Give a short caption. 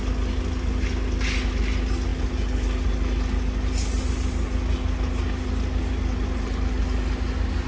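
Tofaş Doğan SLX's four-cylinder engine idling steadily, heard from inside the cabin as an even low drone through its aftermarket Varex exhaust. A few faint short ticks sound over it.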